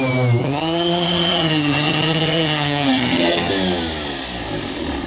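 Ridgid random orbital sander running on epoxy primer over a fiberglass hull, its motor whine dipping in pitch about half a second in as it is pressed into the work. Near the end the pitch falls and the sound fades as the sander winds down.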